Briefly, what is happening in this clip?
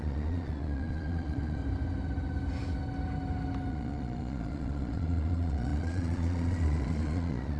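City bus driving, heard from inside the passenger cabin: a steady drivetrain drone with a whine that rises and falls as the bus speeds up and slows down.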